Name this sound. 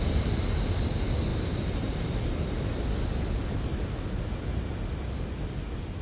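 cricket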